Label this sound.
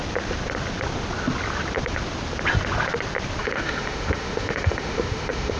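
fishing net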